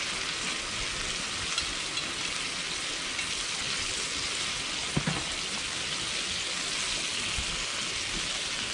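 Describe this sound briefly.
Food sizzling steadily on a hot iron plate over a charcoal fire.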